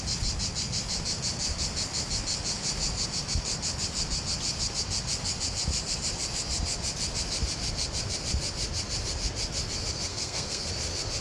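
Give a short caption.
A steady, high-pitched insect chorus trilling continuously in pine woodland, over a low rumble.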